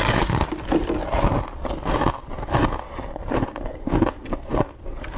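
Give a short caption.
Biting into and chewing a block of fluffy freezer frost.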